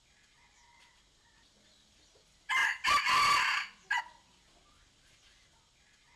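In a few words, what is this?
rooster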